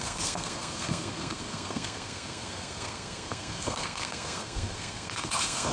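Hands handling the paper pages of a picture book: a sharp tap at the start and a few small ticks, then soft page rustles about four seconds in and again near the end.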